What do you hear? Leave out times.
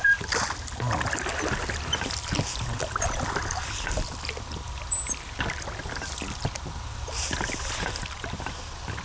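Water lapping and slapping against a small boat's hull, with scattered irregular knocks and clicks over a steady low rumble.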